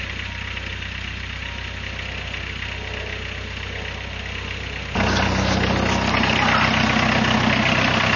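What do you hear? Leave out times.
Diesel van's Volkswagen diesel engine, taken from a 1992 Jetta, idling just after a cold start in hard frost.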